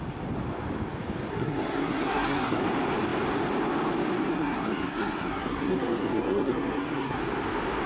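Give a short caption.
Boeing 737-900ER's CFM56-7B jet engines on the landing roll just after touchdown.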